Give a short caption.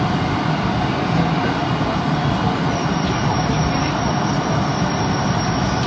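Tokyo Metro Ginza Line 1000-series subway train running, heard from inside the front of the car: a steady rumble of wheels on rail and running gear.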